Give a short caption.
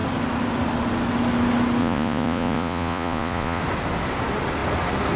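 Busy city street traffic.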